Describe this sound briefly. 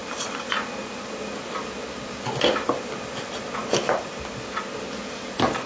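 Scattered clicks and knocks of a plastic Bosch electric coffee grinder being handled and its clear lid fitted over the whole beans.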